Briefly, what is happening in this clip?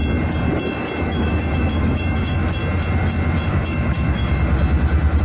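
A diesel locomotive train rumbles past with a fast, even clicking.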